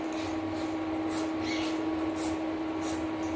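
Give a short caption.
A small knife scraping the skin off a bottle gourd in short, repeated peeling strokes.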